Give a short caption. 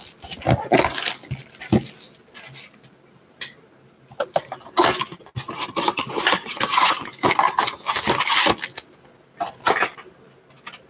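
A cardboard trading-card blaster box being torn open by hand and its packs pulled out.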